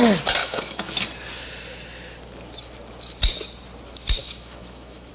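Kitchen shears snipping through the knotted cheesecloth of a vegetable bundle: two sharp snaps a little under a second apart, about three and a half seconds in. A few light clicks come in the first second.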